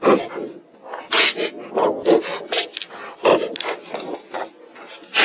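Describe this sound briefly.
Stones knocking and scraping as they are set down and slid into place: an irregular run of sharp clicks and knocks with short scrapes between them.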